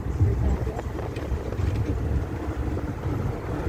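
Steady low rumble of a bus in motion, heard from inside: engine and road noise, with wind noise on the microphone.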